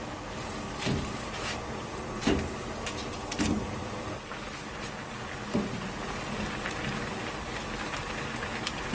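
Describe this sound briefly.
Cooking sounds: a steady hiss and hum.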